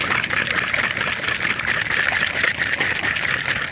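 A can of Great Stuff spray foam being shaken hard, making a fast, continuous rattling.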